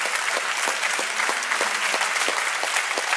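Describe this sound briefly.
Large concert audience applauding steadily, a dense, even sound of many hands clapping.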